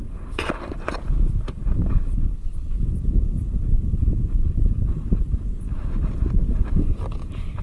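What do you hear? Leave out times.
Low rumbling wind noise on the microphone over a small wooden boat, with a few sharp clicks and knocks of a spinning rod and reel being handled as a lure is cast and retrieved.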